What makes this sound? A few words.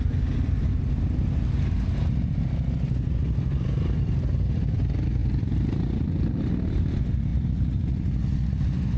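ATV engine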